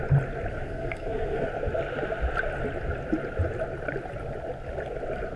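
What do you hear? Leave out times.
Muffled underwater noise heard through a waterproof camera housing: a steady wash of moving water with scattered low knocks.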